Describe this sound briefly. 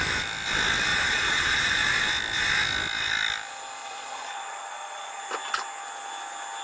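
Metal lathe turning a flywheel blank in speeded-up footage.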